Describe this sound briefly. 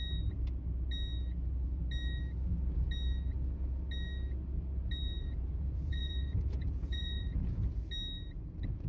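Car's seat-belt reminder beeping for an unfastened seat belt while driving.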